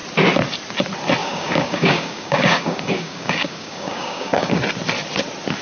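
A kitten's paw tapping and scratching at a book on a table: faint, irregular soft taps and scrapes, with one sharper tap about four seconds in.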